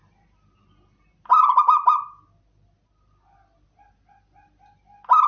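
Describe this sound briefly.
Local zebra dove (perkutut lokal) cooing.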